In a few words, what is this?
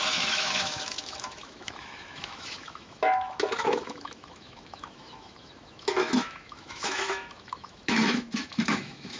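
water tap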